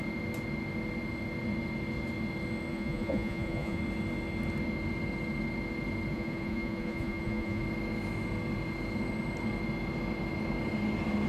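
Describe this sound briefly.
Steady hum and whir inside a tram standing still.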